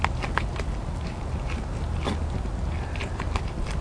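A spoon stirring thickened rice and beef jerky in a metal Crusader cup: scattered small clicks, ticks and scrapes against the cup.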